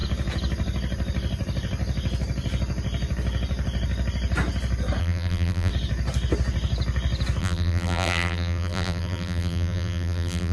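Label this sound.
drone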